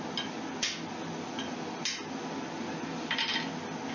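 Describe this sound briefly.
Blacksmith's hand hammer striking hot steel on an anvil.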